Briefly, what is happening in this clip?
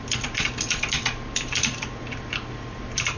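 Computer keyboard being typed on.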